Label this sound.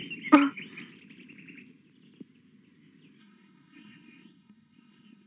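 bird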